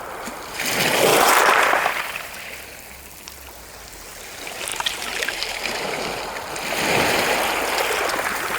Sound of the sea, with waves lapping on the pebbles, at the quiet Criel beach during the low tide.
Criel-sur-Mer, France, November 2017